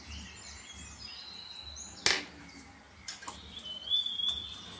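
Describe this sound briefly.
Small birds chirping in short repeated calls, with a few sharp clicks of kitchen utensils against a glass bowl.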